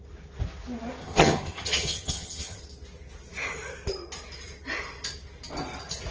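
A heavy thump about a second in as a man is dropped onto a wooden bed. It is followed by scattered bright clinks and jingles of glass bangles, with breathy vocal sounds.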